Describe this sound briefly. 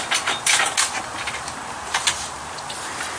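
Rattly clicks and light metallic clatter of aluminium saw-stand wing rails being handled.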